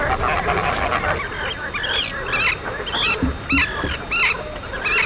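Mute swan cygnets peeping: a series of short, high-pitched calls, about two a second, starting about one and a half seconds in, over a faint background hiss.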